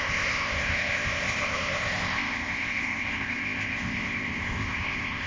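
HO scale model train running on the layout track: a steady electric-motor hum and wheel noise. A faint steady tone heard over it fades out about two seconds in.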